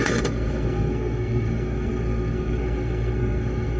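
Steady low mechanical room hum, like a fan or appliance running, with a single short click about a quarter second in.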